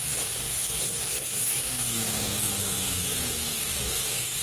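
Sausages sizzling on a portable gas grill: a steady hiss that gets louder as the lid comes off at the start. A faint low tone glides slowly downward in the middle.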